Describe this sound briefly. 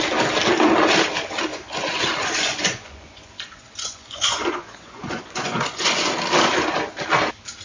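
Loud chewing: an irregular run of noisy mouth sounds in bursts, with short pauses between them.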